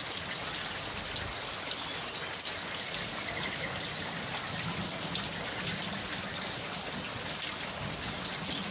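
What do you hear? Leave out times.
Steady rain.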